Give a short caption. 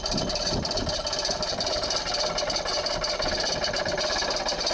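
Excavator-mounted hydraulic vibratory pile driver running steadily, vibrating a concrete pile down into the ground, with the excavator's engine under load beneath it. The rattling mechanical noise is loud and continuous.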